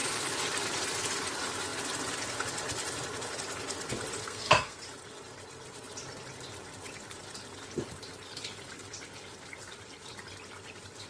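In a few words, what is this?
sizzling pot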